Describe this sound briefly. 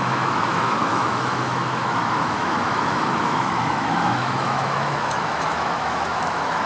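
Steady background noise with a faint low hum underneath and no distinct events.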